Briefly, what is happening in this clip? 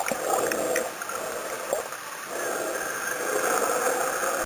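Muffled underwater noise picked up by a camera held below the surface while snorkelling.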